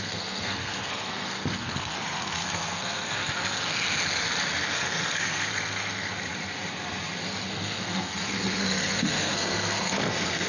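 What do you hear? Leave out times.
Battery-powered toy train running round a circular plastic track: its small electric motor whirs and its wheels rattle on the track.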